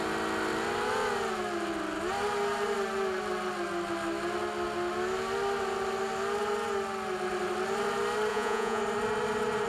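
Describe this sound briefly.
Quadcopter's four brushless motors (Cobra 2204 1960kv) spinning 5-inch props, a buzzing whine whose pitch follows the throttle.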